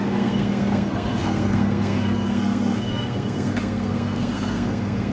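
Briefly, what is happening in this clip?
Steady low mechanical hum of an idling electric train, with a faint high whine that comes and goes.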